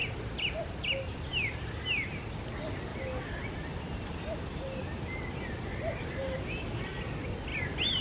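Common cuckoo calling repeatedly, its two-note falling "cuck-oo" coming about every second and a half. A small songbird sings quick, higher sweeping notes near the start and again near the end.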